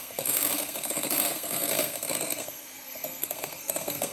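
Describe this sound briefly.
Electric hand mixer running steadily with its beaters whipping frosting in a bowl.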